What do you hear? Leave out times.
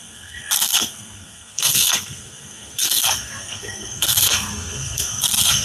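Stick (arc) welding on a metal gate frame.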